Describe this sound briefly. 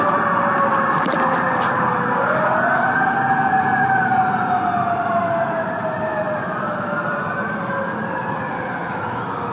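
Several fire truck sirens wailing up and down at once, overlapping and slowly fading.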